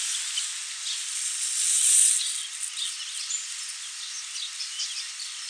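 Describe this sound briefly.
Red-headed woodpecker working the bark of a tree trunk: a few scattered sharp taps and several stretches of scratchy rustling, over a thin outdoor hiss with faint high chirps.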